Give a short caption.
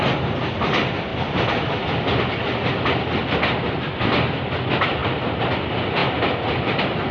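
Pakistan Express passenger train heard from on board as it runs across a steel truss bridge: a loud, steady rushing noise with the wheels clicking and clattering over the rails.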